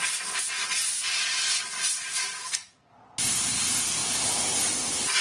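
Compressed air from an air-hose blow gun hissing in two long blasts, with a short stop about two and a half seconds in. The second blast has a deeper rush. The air is blowing oil out of the fork cartridge and tubes to dry them.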